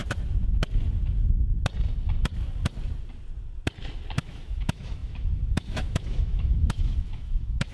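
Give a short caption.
A Weco Magical Shots 30-shot Roman candle firing.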